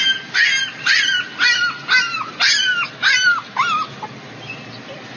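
Puppy yipping and whimpering over and over, about two short, high cries a second, each falling in pitch, stopping about three and a half seconds in.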